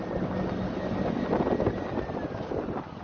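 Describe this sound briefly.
Engine and road noise of a moving vehicle, heard from on board, with wind on the microphone. A thin whine climbs slowly in pitch.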